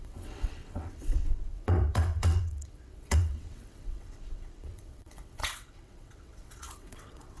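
A raw hen's egg being cracked: a few sharp knocks on the shell, the loudest about three seconds in, then the shell crackling as it is pried open by hand.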